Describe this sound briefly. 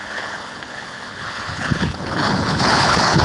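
Skis scraping over packed snow on a downhill run, with wind rushing across the microphone.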